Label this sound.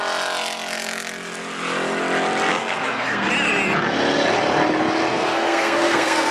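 race truck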